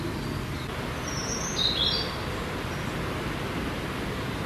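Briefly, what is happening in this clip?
Woodland ambience.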